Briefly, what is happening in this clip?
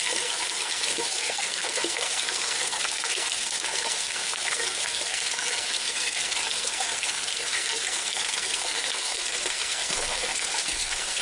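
Small forest creek trickling and splashing as it spills over a low drop beneath a fallen log. A steady babble of running water, flecked with many small drips and splashes.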